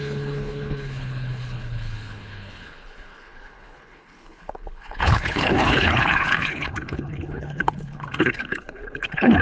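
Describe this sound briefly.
Small outboard motor on an inflatable dinghy slowing down.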